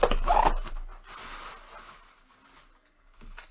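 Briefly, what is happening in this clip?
Baseball trading-card packs being ripped open and their wrappers crumpled, in irregular bursts of tearing and crinkling.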